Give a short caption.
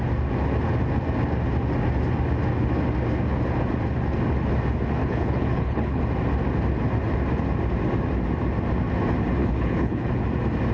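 Dirt late model race car's V8 engine heard from inside the car, running loud and fairly steady throughout with only small shifts in pitch.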